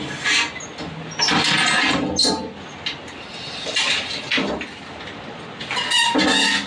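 Scrapes, knocks and short squeaks of a large glazed ceramic tile being shifted on a concrete ledge and marked with a pen.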